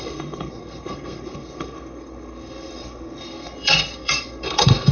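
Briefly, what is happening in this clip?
A few knocks and clinks as the bowl and beater are handled.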